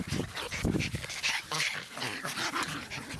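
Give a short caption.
Miniature Pinscher puppies playing in long grass.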